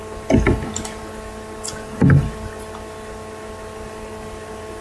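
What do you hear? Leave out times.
Steady electrical hum picked up by the microphone.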